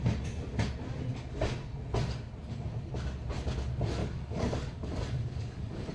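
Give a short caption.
Indian Railways passenger train's coach wheels clattering over the rail joints with a steady rumble as the train gets under way, heard from the side of a coach.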